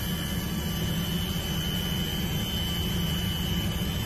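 Helicopter cabin noise from inside the cockpit: a steady engine and rotor drone with a thin, steady high whine over it.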